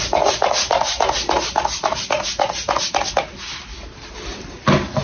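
Pump bottle of MAC Fix+ setting spray spritzed over and over in quick succession, about four short hissing sprays a second for nearly four seconds. A single sharp click follows about four and a half seconds in.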